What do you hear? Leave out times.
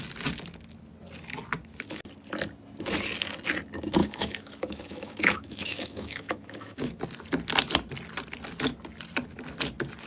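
Slime being squeezed, pressed and stretched by hand: wet squishing with many small, sharp clicking pops of trapped air.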